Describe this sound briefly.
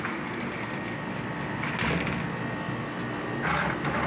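Kolin air conditioner's outdoor condenser unit running, a steady hum from its compressor and fan.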